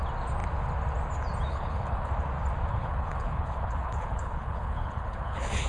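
Steady low rumble of wind buffeting the microphone, with a few faint high chirps in the first couple of seconds and a short hiss just before the end.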